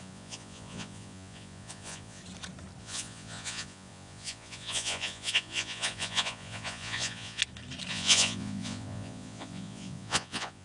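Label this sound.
wrapper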